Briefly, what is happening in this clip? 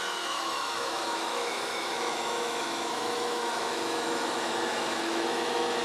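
Abrasive chop saw cutting through a steel T5 transmission shifter stick: a steady, loud grinding whine of the cut-off wheel biting into the metal.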